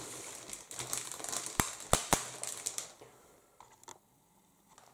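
Clear plastic bag crinkling as large plastic model-kit sprues are handled, with three sharp clicks about two seconds in. It turns much quieter after about three seconds, with only a couple of faint ticks.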